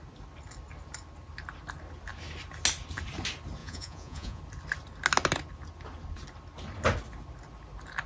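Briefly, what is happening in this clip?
A cat eating dry kibble from a small plate: irregular, crisp crunches and clicks as it bites and chews the pellets, a few of them sharper and louder than the rest.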